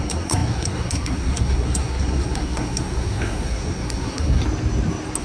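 Ratchet wrench clicking in short strokes as the negative battery terminal clamp is tightened: a string of sharp, irregular clicks, a few a second, with pauses.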